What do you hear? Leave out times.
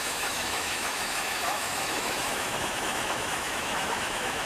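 Achensee Railway steam train running, heard from an open carriage: a steady rattle and rumble of the wheels on the track.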